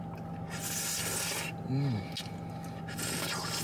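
Someone slurping a soft acai bowl off a spoon, twice, each slurp about a second long, with a short 'mm' between.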